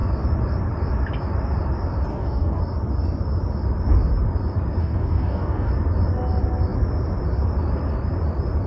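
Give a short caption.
Crickets chirping in a steady high, pulsing trill over a low, continuous background rumble.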